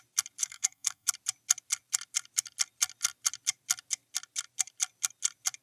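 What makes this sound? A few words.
stopwatch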